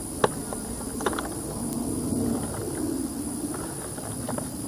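Handling of a small cardboard gift box as it is held and turned over: a sharp click about half a second in, then a few lighter taps, over a low steady background murmur.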